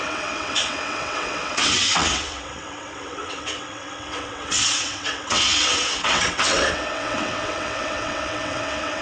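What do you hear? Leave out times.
HDPE bottle blow-moulding machine running through its cycles.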